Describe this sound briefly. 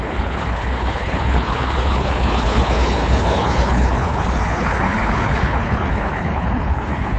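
Steady traffic hum.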